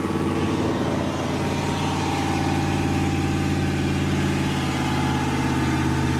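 Pickup truck engine running hard at a steady, held pitch while the truck spins its rear wheel in a burnout.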